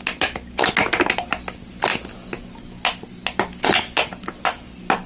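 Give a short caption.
Plastic detergent bottle crackling as it is squeezed to pour detergent into a basin of water: a quick, uneven run of sharp clicks and crinkles.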